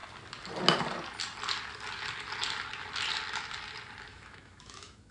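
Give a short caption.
A straw working in a glass of Pepsi over ice: ice rattling and clicking in the glass and a crackly slurping hiss.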